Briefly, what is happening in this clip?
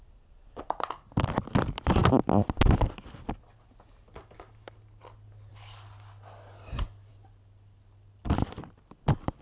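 Handling noise from a hand-held phone.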